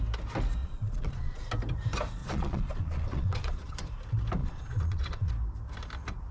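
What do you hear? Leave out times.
Irregular clicks and knocks of hard plastic and metal as parts around a Ford F-250's steering column and loosened instrument cluster are handled and pushed into place, over a low steady rumble.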